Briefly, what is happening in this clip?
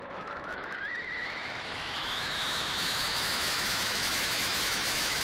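Electric RC P-51D Mustang model's 1160kv brushless motor and propeller, heard from on board, running hard with heavy wind rush as it flies fast and low.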